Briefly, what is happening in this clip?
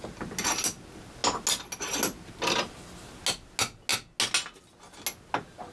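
Hammer striking metal at a bench vise.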